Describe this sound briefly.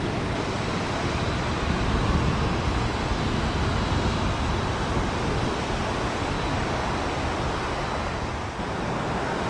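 Steady rushing roar of jet airliner engines, holding level without a clear rise or fall.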